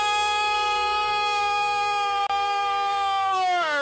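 Arena goal horn blaring a single steady chord to celebrate a home goal; near the end its pitch sags and drops away as the horn winds down.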